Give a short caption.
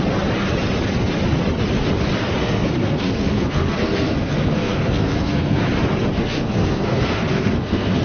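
Loud, steady industrial machinery noise from the ingot casting and stacking line: a dense, even rush with no distinct knocks or strokes.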